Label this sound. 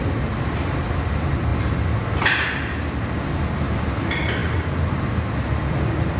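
metal clank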